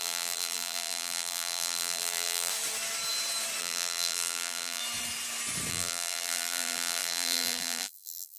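Metabo angle grinder running with its disc grinding into a wooden blank turned on a lathe: a steady motor whine under a rough, rasping noise of wood being abraded. It stops abruptly near the end.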